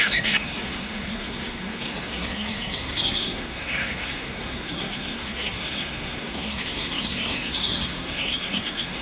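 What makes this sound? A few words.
bird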